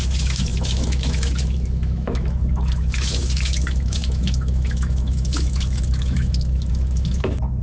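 Water running and splashing, with a crackling spatter that stops abruptly about seven seconds in, over a steady low hum.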